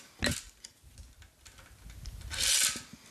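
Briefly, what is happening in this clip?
Tennis string being pulled by hand across the woven main strings of a racket, the long end of a cross string rubbing through the string bed in about five long swishing pulls, with a couple of sharp ticks between them.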